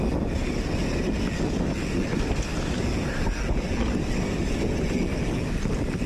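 Steady wind noise buffeting a GoPro action camera's microphone, with the rumble of a mountain bike rolling over a dirt trail.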